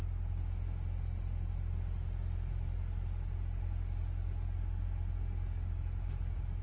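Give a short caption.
Steady low rumble of a double-decker bus in motion, heard from inside on the upper deck.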